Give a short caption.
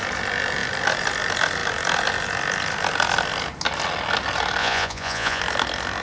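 Small electric motor of a homemade remote-control boat whining as it drives the boat through water, its pitch shifting slightly.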